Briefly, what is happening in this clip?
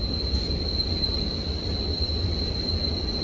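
Passenger rail car running, heard from inside.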